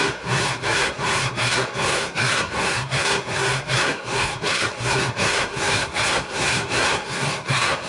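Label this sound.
hand saw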